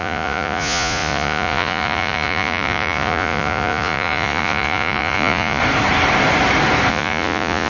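Diesel locomotive engine running as the locomotive approaches with its freight train, growing steadily louder as it comes closer.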